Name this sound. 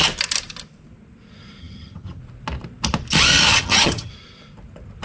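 cordless drill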